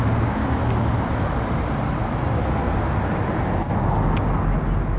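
Road traffic on a city street: a steady rush of car and engine noise as vehicles, a police car among them, drive up the road. There is a brief break and a couple of sharp clicks about four seconds in.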